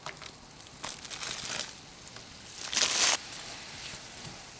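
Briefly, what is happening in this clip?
Kitchen knife chopping on a cutting board.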